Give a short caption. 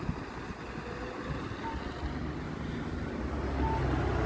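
Kanachu city bus pulling around and passing close by, its engine rumble building as it nears and loudest as it goes past.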